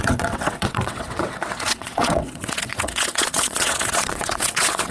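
Shiny plastic wrapper of a trading-card pack crinkling and crackling as the pack is handled and torn open.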